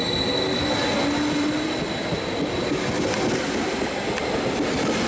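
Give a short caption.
A TILO RABe 524 (Stadler FLIRT) electric multiple unit pulls past close by, getting louder as it gathers speed. Its rolling rumble carries a rising whine from the drive and a steady high-pitched tone.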